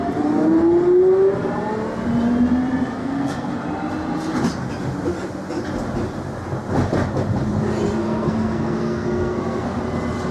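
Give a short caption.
London Underground 1996 Tube Stock train heard from inside the carriage as it accelerates.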